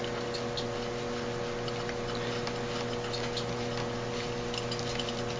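Steady low electrical hum, with faint scattered light clicks and ticks as fingers thread the needle seat into an Autolite 1100 one-barrel carburetor body.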